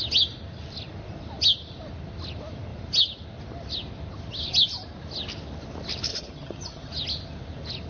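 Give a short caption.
House sparrows chirping.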